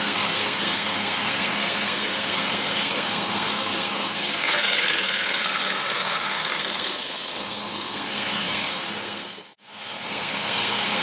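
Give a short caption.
Belt grinder running with a steel blade held against the abrasive belt, grinding a flat Scandi bevel: a steady, high hiss of belt on steel over the motor.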